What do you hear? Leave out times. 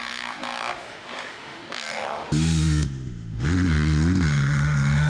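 2018 Honda CRF450R's single-cylinder four-stroke engine revving hard and falling off over and over as the bike is ridden on a motocross track. The sound changes abruptly several times, with thinner, quieter stretches where the bike is farther off.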